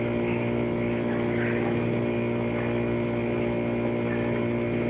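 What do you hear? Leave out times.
Steady electrical mains hum made of several steady tones. Faint, occasional soft touches of paper as small paper circles are pressed down.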